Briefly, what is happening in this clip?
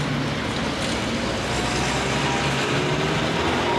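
City street traffic noise.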